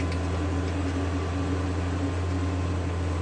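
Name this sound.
tractor engine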